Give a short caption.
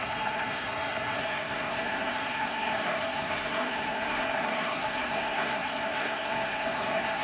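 Metal lathe running steadily with a constant whine while turning a brass crown-wheel blank to size.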